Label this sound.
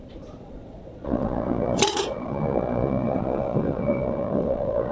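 street traffic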